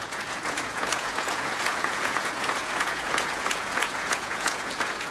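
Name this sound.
applause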